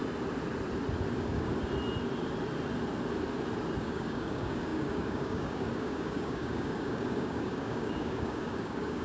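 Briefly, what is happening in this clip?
Steady low background noise, like a fan or distant traffic, with no speech.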